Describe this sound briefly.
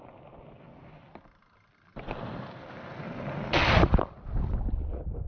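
Mountain bike riding past close on a gravel trail.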